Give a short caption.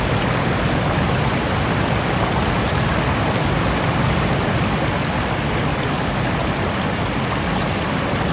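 Steady rushing of a creek flowing over rocks and flood debris.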